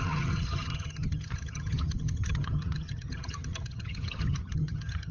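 Fishing reel clicking rapidly while a hooked mahi-mahi is fought on light line, over a low rumble of wind on the microphone.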